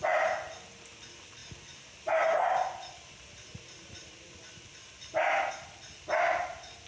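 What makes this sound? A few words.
dog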